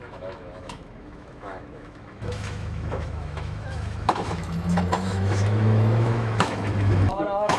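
A vehicle engine running steadily in a low hum from about two and a half seconds in, stopping suddenly shortly before the end, with a few sharp knocks and faint voices around it.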